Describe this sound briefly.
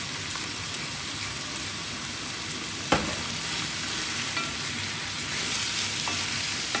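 Roast chicken pieces frying in a nonstick pan, sizzling steadily while a wooden spatula stirs them.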